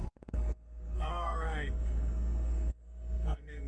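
In-cabin driving noise of a Porsche 914 electric conversion moving slowly: a steady low road and wind rumble with a thin steady whine. There is a brief dropout with clicks near the start.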